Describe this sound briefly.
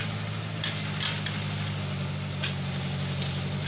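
An engine idling steadily, with scattered scrapes and clinks of shovels working loose soil.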